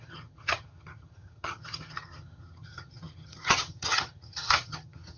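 Paper sample card being handled and opened: a string of crisp, uneven paper crinkles and snaps, the loudest cluster a little past the middle.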